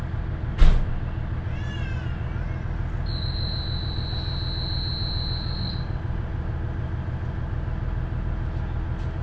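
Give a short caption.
KiHa 110 diesel railcar's Cummins engine idling steadily at a station stop, heard from inside the passenger cabin.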